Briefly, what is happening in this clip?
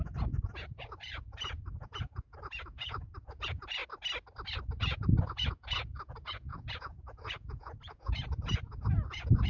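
Chukar partridges calling.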